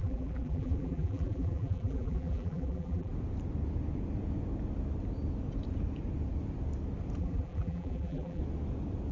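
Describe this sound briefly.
Steady low rumble of wind and harbour background.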